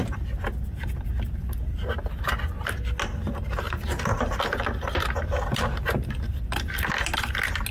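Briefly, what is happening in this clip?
Wiring harness and its plastic connectors rattling and scraping against the plastic handle chassis of an EGO mower as the harness is pulled out, with scattered sharp clicks.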